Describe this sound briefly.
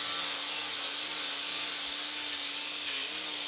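Small electric angle grinder running with an abrasive disc against a stainless motorcycle muffler, grinding smooth the solder used to patch holes in it. Its steady whine dips in pitch briefly a few times as the disc bears on the metal.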